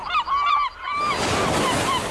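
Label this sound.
windmill pots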